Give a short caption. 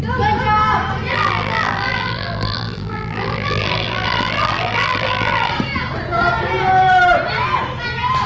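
Several children's voices shouting and calling out over one another, with no clear words, over a steady low hum.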